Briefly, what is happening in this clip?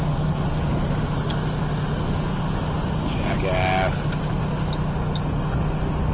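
A boat's engine droning steadily under way, mixed with rushing water and wind noise.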